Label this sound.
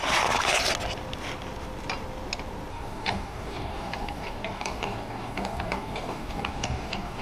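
screwdriver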